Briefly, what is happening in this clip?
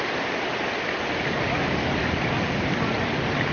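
Small rocky creek running over stones, a steady rush of water, with a few brief sharp clicks.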